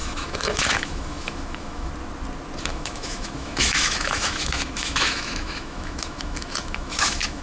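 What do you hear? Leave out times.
Paper stickers being peeled from their backing sheet with tweezers and pressed onto notebook pages.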